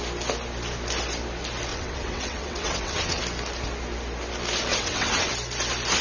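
Scissors snipping through a thin plastic courier mailer bag, a series of short crisp cuts, then the plastic crinkling and rustling as the bag is pulled open, loudest near the end.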